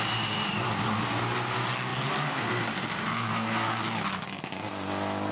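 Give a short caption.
Rally car engines revving hard at full throttle as the cars pass, their pitch climbing and dropping again and again through the gear changes.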